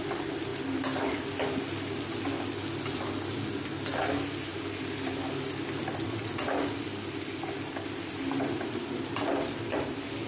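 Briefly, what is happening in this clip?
Metal spatula stirring and scraping fried bitter gourd pieces through onion-tomato masala in a metal kadai while it sizzles.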